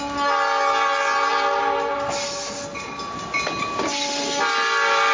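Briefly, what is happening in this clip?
Diesel locomotive's multi-tone air horn sounding two long blasts, a short one and a long one, the grade-crossing signal, as the train approaches.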